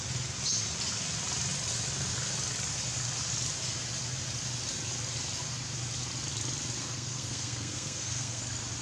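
Steady low rumble with an even hiss of outdoor background noise, like distant traffic or wind on the microphone, with no distinct events.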